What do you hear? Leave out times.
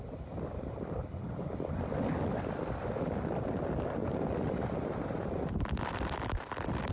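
Bow wave and spray rushing along the hull of a sailing yacht driving fast through rough seas.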